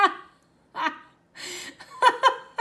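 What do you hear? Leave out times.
A woman laughing at herself: a few short sounds.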